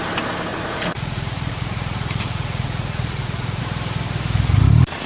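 A Plymouth Laser AWD's turbocharged four-cylinder engine, running steadily at first. After a cut about a second in, it runs with a low, pulsing rumble that swells to a loud peak near the end and then cuts off abruptly.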